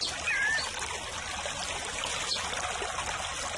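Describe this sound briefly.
Steady trickle of running water with small songbirds chirping.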